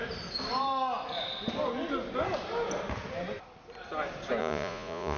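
Several players' voices talking and calling out over each other in an echoing gym, with a few sharp thuds of a basketball bouncing on the hardwood floor.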